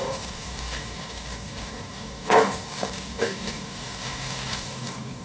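A sharp clack as a hard object is set down on the workbench about two and a half seconds in, followed by two lighter knocks. Soft handling rustles from the gloved hands run around it.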